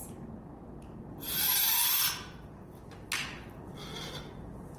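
A spoon of water pressed and rubbed against a block of dry ice, giving one loud rasping hiss about one and a half seconds in, then a sharp click a little after three seconds.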